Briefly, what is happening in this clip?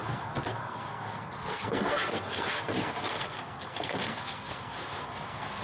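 Flaps of a large cardboard shipping carton being pulled open and folded back: cardboard scraping and rubbing.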